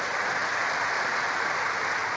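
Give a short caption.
A large audience applauding, a dense, even patter of many hands clapping that holds steady.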